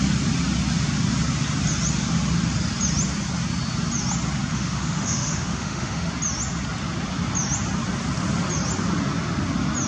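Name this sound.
background rumble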